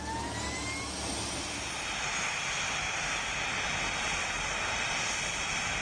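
Blue Angels F/A-18 jet's twin turbofan engines spooling up, their whine still rising in pitch over the first second. They then run steadily, with a high whine over a loud rushing noise.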